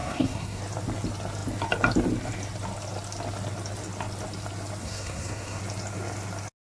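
Meat frying in oil and spices in a clay pot, a faint sizzle while a wooden spoon stirs it, with a few scrapes and knocks of the spoon against the pot about one and a half seconds in. The sound cuts off abruptly about six and a half seconds in.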